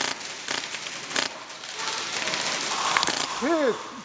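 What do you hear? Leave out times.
Rattling and clattering of an airsoft rifle and kit as the player moves fast.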